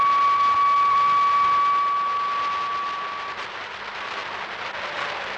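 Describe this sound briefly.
Hissing static on a spacecraft's air-to-ground radio channel.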